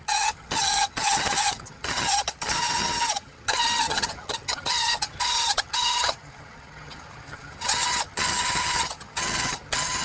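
Power ratchet whirring in a dozen or so short bursts, each a steady motor whine, as it runs the transmission oil pan bolts in on a 2004 BMW X5 to refit the pan, with a pause in the middle.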